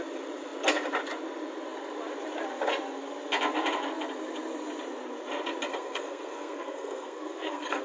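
Diesel engines of a JCB 3DX backhoe loader and a Swaraj 744 tractor running steadily, with half a dozen short sharp knocks scattered through as the loader's bucket works the earth.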